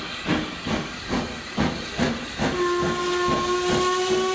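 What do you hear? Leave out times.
Saddle-tank steam locomotive No. 15 working towards the station.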